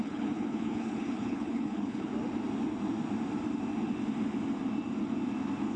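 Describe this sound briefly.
Jet engines of a Boeing 777-300ER airliner running steadily as it taxis past: an even, loud rushing hum with faint high whining tones above it.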